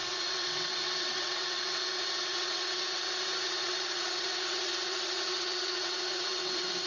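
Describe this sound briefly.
Proxxon milling motor on a homemade CNC gantry router spinning steadily with a drill-like whine as its bit cuts into wood.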